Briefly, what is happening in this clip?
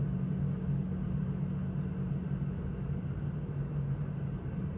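Steady cabin drone of a Boeing 717-200 in flight on descent: the low hum of its rear-mounted Rolls-Royce BR715 jet engines and the rush of air over the fuselage, heard from inside the passenger cabin, with no change in pitch or level.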